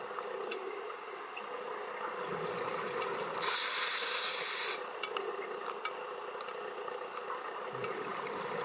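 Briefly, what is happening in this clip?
A scuba diver breathing through a regulator.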